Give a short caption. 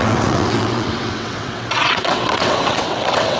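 Skateboard on a concrete sidewalk: a steady rolling of the wheels.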